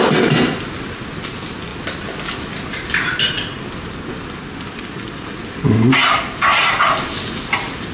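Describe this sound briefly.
Hen's eggs being cracked against a glass bowl and their shells pulled apart, with spoon taps on the glass.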